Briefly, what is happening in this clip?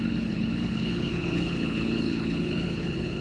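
Motorcycle engine running loud and steady at a near-constant pitch.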